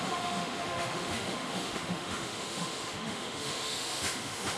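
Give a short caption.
Keihan 13000-series electric commuter train rolling away on curved track.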